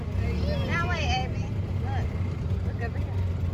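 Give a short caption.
Engine of an open side-by-side utility vehicle running with a steady low hum.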